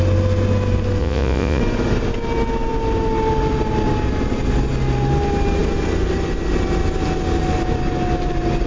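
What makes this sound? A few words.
siren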